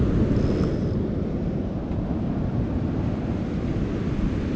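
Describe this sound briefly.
Wind buffeting the microphone as a steady low rumble, over the wash of ocean surf.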